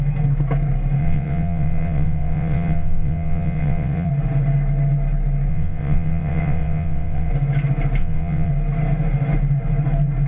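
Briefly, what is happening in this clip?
Steady low drone and rumble of a tractor pulling a row-crop lister bar through the soil, with no change in pace.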